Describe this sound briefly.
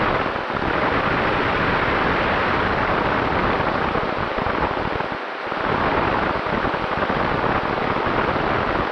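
Steady rush of airflow over the onboard camera microphone of an RC plane in flight, with the Sunnysky brushless motor and APC propeller running under it and a faint steady whine. The rush dips briefly a few times.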